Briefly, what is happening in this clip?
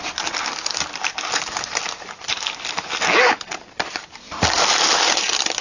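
Tissue paper packing crinkling and rustling as it is handled and pulled out of a cardboard box.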